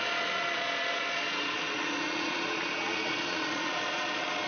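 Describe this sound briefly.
Electric meat grinder running, its motor making a steady whine while it pushes food through the cutting plate.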